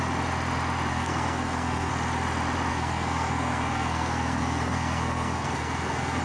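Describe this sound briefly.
A thirty-year-old BMW motorcycle's engine running steadily at cruising speed, heard from the rider's seat, under a steady rush of wind noise on the microphone.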